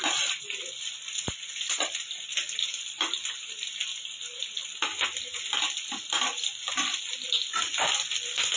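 Hot oil sizzling and crackling in a frying pan as chopped onion is tipped in from a plate, with sharp pops and clicks scattered throughout over a steady hiss.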